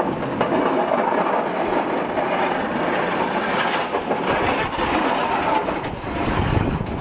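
Snow plow blade on a Ford F-250 pickup scraping along the pavement and pushing a rolling wave of snow, with the truck's engine running under it. A continuous, grinding scrape with scattered clicks and knocks.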